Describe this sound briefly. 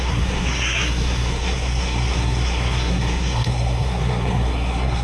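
Diesel tractor engine running steadily at idle, a low even drone.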